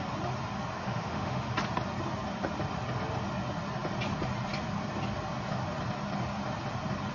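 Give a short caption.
Wooden spoon stirring thick béchamel sauce in a saucepan, with a few light knocks of the spoon against the pan.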